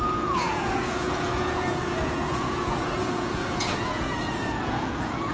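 Riders on amusement-park thrill rides screaming: several overlapping high screams that rise, hold and fall, over a steady ride hum that stops about four seconds in. A short sharp hiss cuts through near the four-second mark.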